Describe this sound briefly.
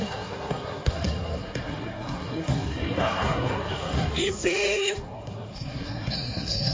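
Basketball game on a hardwood gym floor: the ball bouncing and sneakers squeaking.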